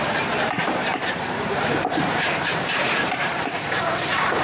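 A broad knife blade scraping the scales off a trevally on a wooden chopping block, in quick, irregular rasping strokes.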